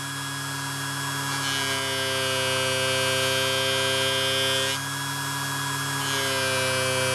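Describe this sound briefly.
Small bench polishing machine's electric motor running steadily with a high whine and hum, its polishing wheel charged with GOI paste working a knife blade. The tone and texture shift several times as the blade is worked against the wheel.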